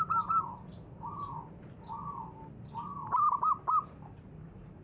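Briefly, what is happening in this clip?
Zebra dove (perkutut) cooing in phrases of quick, rolling staccato notes, with short pauses between phrases, over a faint steady low hum.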